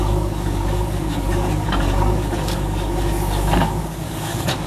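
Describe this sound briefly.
A heavy engine idling steadily with a low rumble.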